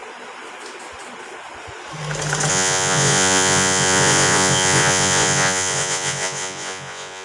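Sewing machine starting up about two seconds in and running steadily for about four seconds, then slowing and stopping. It is stitching over a stretched elastic waistband.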